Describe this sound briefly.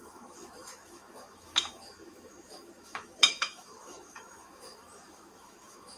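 Wooden rolling pin working a stuffed potato paratha on a stone countertop: scattered sharp clicks and knocks as the pin rolls and strikes the stone.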